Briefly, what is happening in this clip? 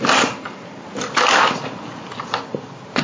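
Black high-heeled pumps stepping on and among plastic toy cars and trucks.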